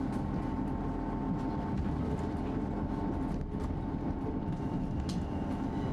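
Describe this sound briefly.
Interior of a Class 158 diesel multiple unit rolling slowly into a station: a steady rumble from the wheels and underfloor diesel, with a steady hum, a few sharp clicks as the wheels cross pointwork, and faint brief wheel squeals on the curved track.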